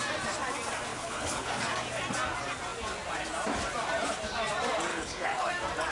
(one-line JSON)
{"title": "Ln., Minxiang St., Zhonghe Dist., New Taipei City - In the Evening market", "date": "2012-01-21 18:05:00", "description": "In the Evening market\nZoom H4n", "latitude": "24.99", "longitude": "121.52", "altitude": "9", "timezone": "Asia/Taipei"}